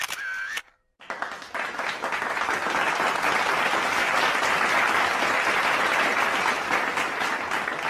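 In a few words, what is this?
camera shutter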